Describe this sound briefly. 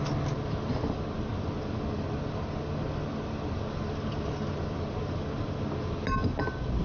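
Light clinks of a glass salt jar and porcelain on a tabletop as boiled eggs are salted and peeled.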